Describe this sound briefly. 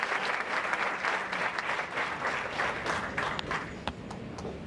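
Audience applauding.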